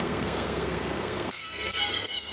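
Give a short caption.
Large steel duct section being moved on a wheeled cart.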